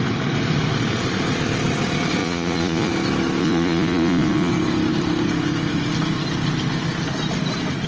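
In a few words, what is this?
vehicle engine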